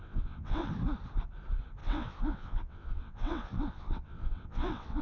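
A runner's heavy, voiced breathing close to the microphone: a pair of breaths about every second and a half, over regular low thuds of his footfalls.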